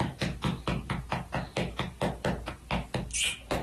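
Hands patting two babies' backs to burp them, alternating between the twins: quick, steady soft pats at about four to five a second.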